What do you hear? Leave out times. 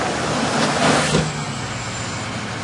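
Street traffic: a vehicle passes close by.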